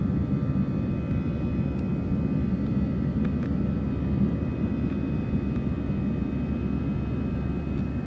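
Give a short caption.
Steady cabin noise of a jet airliner climbing after take-off: a deep, even drone of engines and airflow heard from inside the cabin, with a few faint steady whining tones above it.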